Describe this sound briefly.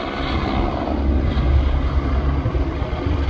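Helicopter engine and rotor running, growing steadily louder.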